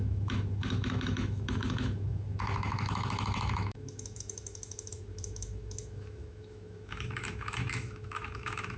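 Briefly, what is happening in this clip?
Rapid, repeated key presses on a Matthew Tech MK80 mechanical keyboard with Gateron Milky Yellow switches and a brass plate, mainly on the spacebar.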